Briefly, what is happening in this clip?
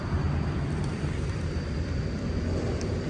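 Steady rumble of a motorbike ride, engine and wind noise mixed together with a faint steady whine above, muffled by clothing over the phone's microphone.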